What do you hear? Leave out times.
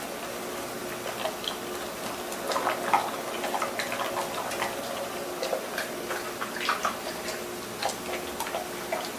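Large dog eating soft homemade food from a stainless steel bowl: irregular faint clicks and clinks of its mouth against the metal bowl, with chewing.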